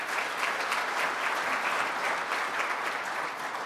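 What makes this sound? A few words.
audience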